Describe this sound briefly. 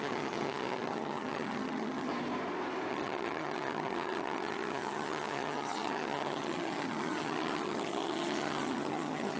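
A pack of late model stock cars racing, several V8 engines at once, their pitch rising and falling over and over as the cars accelerate and lift through the turns.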